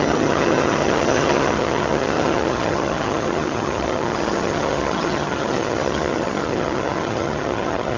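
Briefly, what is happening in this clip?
A New York City Subway J train running past on elevated track, its wheels clacking over the rail joints in quick repeated clicks over a loud rumble.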